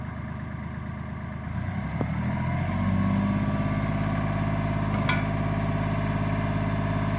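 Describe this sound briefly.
Kubota L35 backhoe's diesel engine running.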